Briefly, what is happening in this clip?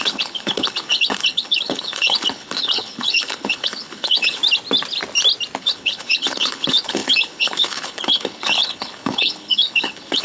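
A brood of day-old chicks peeping continuously, many short high chirps overlapping. Frequent sharp taps run through it, from beaks pecking at crumble feed in a dish.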